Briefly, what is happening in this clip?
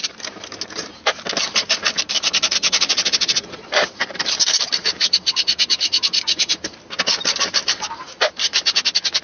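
Socket ratchet with an 11 mm socket clicking in fast, even runs as bolts are backed out, in several spells with short pauses between them.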